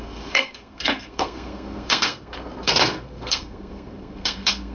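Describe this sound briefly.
Scattered sharp metallic clicks and clinks of hand tools and fasteners as the front engine cover of a BMW R100GS PD is unfastened and lifted off.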